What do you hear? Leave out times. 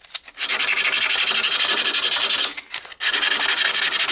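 Sandpaper rubbing on a turned ash workpiece.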